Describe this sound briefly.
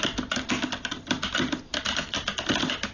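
Typing on a Motospeed GK82 wireless mechanical keyboard with red linear switches: a dense, continuous clatter of keystrokes, with a couple of brief lulls.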